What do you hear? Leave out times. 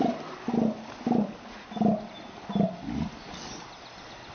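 Juvenile northern elephant seals calling.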